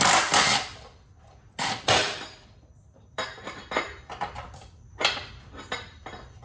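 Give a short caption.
Irregular metal clinks and clanks of hand tools and steel bolts against a steel mower deck as the deck's shouldered hub bolts are worked loose.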